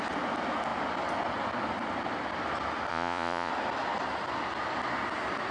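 Steady engine noise from a distant Airbus A321-131 and its two IAE V2500 turbofans as it taxis onto the runway, an even rumble without sudden changes.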